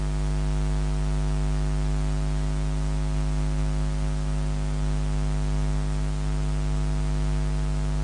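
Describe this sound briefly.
Steady mains hum with faint hiss from a switched-off microphone. It is the sound of a dead mic channel, so none of the interview's voices come through.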